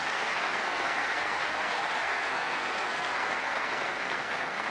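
A large crowd applauding steadily, easing off near the end.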